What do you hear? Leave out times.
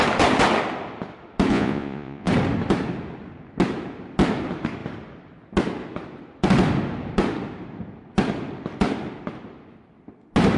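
Mascletà firecrackers.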